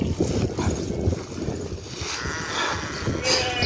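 Woven plastic sack rustling and crackling as raw sheep's wool is pressed down into it by hand. Sheep bleat in the background in the second half.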